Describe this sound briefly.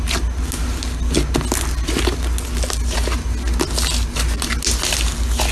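Hands kneading and stretching slime, its sticky surface giving small irregular clicks and pops as it is folded and pulled apart.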